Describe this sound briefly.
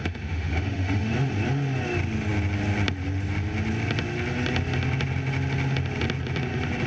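Racing sidecar outfit's engine running loud at high revs, heard from a camera on the outfit's fairing.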